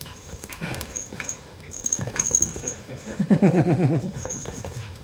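Pomeranian puppy playing with a plastic ball on a vinyl floor: scattered light taps and knocks of the ball and paws. About three seconds in, the puppy makes a brief vocal sound of under a second.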